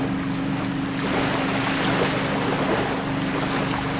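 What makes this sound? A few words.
waves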